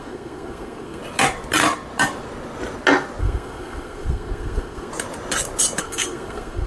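Metal spoon clinking against a canning funnel and glass quart jar as apple slices are spooned in: four sharp clinks in the first half, then a run of lighter clicks and taps.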